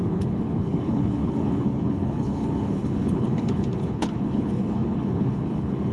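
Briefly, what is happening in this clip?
A car driving along a winding asphalt road, its engine and tyre noise making a steady rumble, with a few faint clicks.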